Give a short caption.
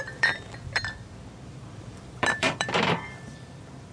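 Glazed ceramic dishes and a clay dizi pot clinking as they are handled and set down.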